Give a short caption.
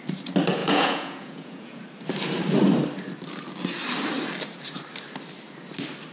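Cardboard packaging being opened.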